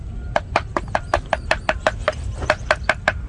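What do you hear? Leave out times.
Meat cleaver chopping rapidly on a round wooden chopping block, mincing a soft grey mash.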